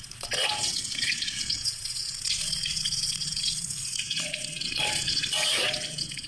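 Tofu frying in hot oil in a steel wok over a wood fire: a steady sizzling hiss, with scattered clicks and scrapes of a metal spatula against the wok as the pieces are turned. The tofu is fried through and nearly ready to lift out.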